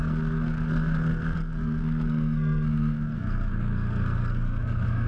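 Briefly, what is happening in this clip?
Motorcycle engine running steadily at road speed, heard from the bike itself, with wind noise over the microphone.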